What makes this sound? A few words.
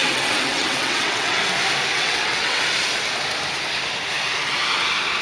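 rain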